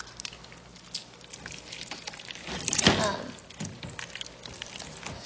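Hands kneading and pulling a lump of sticky glue slime, giving faint wet squelches and small clicks, with a short louder noise about two and a half seconds in. The slime is still sticky and not very stretchy.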